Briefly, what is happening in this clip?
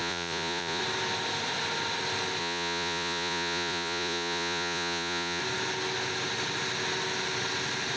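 Diesel generator set with a 1500 kVA Stamford alternator running steadily at its rated 1500 rpm: a loud, even engine noise with several steady whining tones over it.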